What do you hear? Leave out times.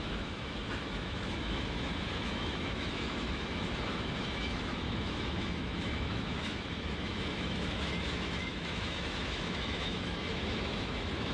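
Container freight wagons rolling past at close range: a steady, loud rumble of steel wheels on rail, with clickety-clack as the wheels cross the rail joints.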